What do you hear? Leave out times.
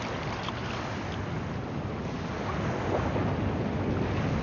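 Gentle ocean surf washing in and out steadily.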